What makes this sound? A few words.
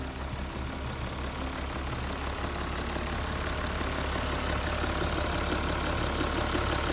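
truck engine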